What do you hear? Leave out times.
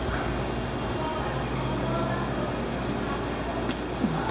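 Steady background din around an open stingray touch pool: water moving in the pool, with faint voices of other visitors.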